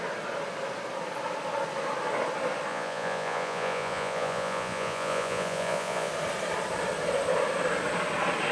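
Train approaching but not yet in view, heard as a steady rumble that grows slightly louder, with a short sharp sound near the end.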